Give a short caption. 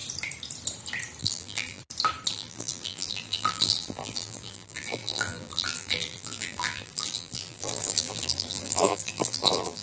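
A thin stream of water pouring onto the spinning plastic blades of a small homemade waterwheel and splashing into a basin of water, with many small splashes and drips.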